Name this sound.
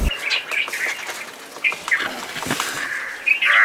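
woodpecker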